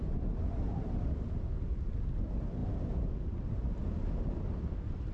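Strong wind buffeting the microphone: a loud, rough rumble with a hiss above it, rising and falling slightly with the gusts.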